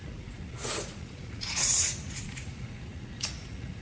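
Close-miked eating: biting into a sauce-dipped boiled jumbo shrimp and chewing, with two louder wet mouth noises about one and two seconds in and a few small clicks near the end.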